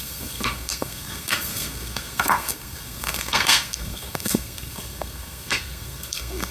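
Thin plastic water bottle crinkling and clicking as a baby handles and mouths it: irregular crackles, one every second or so, the loudest a little past halfway.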